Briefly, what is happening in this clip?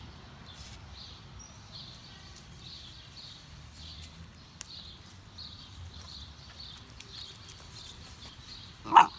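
Puppies wrestling on grass.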